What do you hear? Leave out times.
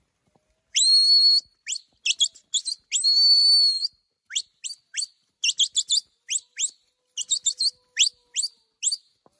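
A handler's high-pitched herding whistle sounding commands to a working border collie: short held notes and quick downward-sliding whistles in rapid succession.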